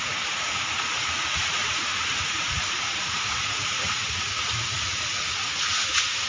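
Steady outdoor background hiss with no distinct source, and a faint tap about five and a half seconds in.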